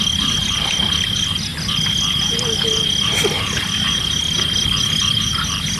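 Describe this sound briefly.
Chorus of frogs and insects calling in a flooded field.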